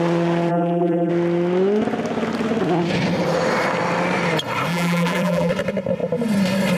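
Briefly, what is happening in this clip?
Rally cars at full speed on gravel stages, engines revving high and dropping sharply with each gear change, over and over. Several passes are cut together one after another.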